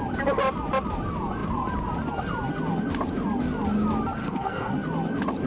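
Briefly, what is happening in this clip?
Police car siren sounding from the pursuing patrol car.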